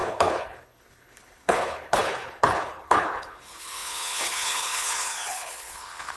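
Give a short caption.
A mallet knocking a teak bench arm down onto its glued tenons.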